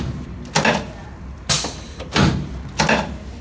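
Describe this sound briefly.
Chiropractic adjustment of the upper back on an adjusting table.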